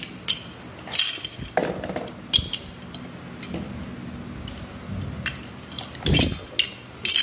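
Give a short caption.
Chunky plastic toy building blocks clacking and clicking against each other as they are picked out of a pile and gathered in the hand, in irregular clicks.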